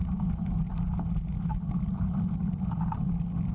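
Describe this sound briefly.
Steady low rumble of mountain bike riding noise on a dirt road, heard through a bike-mounted GoPro: tyres rolling over the dirt mixed with wind buffeting the camera.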